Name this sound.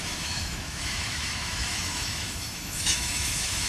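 freight train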